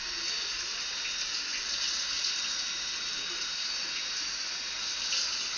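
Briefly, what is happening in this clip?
Garden-hose spray nozzle jetting water onto a fibreglass surfboard: a steady hiss of spray splashing off the board as sanding residue is rinsed away.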